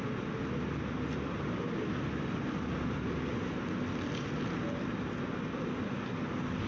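Steady low rumbling noise with a faint constant hum and no distinct events.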